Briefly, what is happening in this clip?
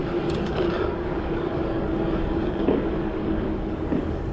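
Wind and rolling road noise from a bicycle being ridden, recorded close to the handlebars.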